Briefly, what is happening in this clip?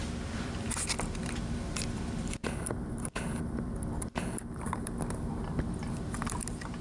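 A few scattered faint clicks and taps over a low steady hum.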